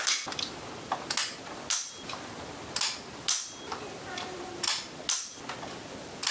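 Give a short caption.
Sharp metallic clicks of an AR-15 being dry-fired over and over: the safety selector snapping off and back on, the hammer dropping on the trigger pull, and the charging handle being racked to recock it. The clicks come one at a time or in quick pairs, well over a dozen in all.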